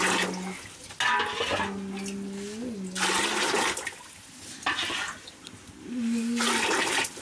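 Water ladled from a large copper pot and poured into metal vessels: about five short splashing pours, roughly one every second and a half. Between the pours a low steady tone comes and goes.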